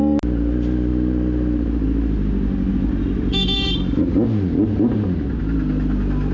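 Kawasaki Z900's inline-four engine running at low speed in slow traffic, with a couple of quick rising-and-falling throttle blips a little past the middle. A vehicle horn toots briefly, for about half a second, just before the blips.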